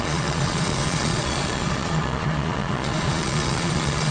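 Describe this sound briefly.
Wood lathe running while a turning tool cuts a spinning red eucalyptus handle blank, a continuous scraping, shaving sound.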